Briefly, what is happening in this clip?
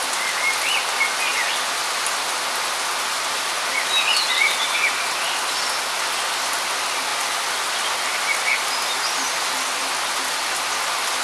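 Steady rain, a continuous even hiss.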